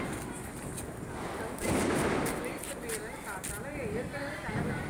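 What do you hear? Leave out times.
Firecracker bangs, muffled.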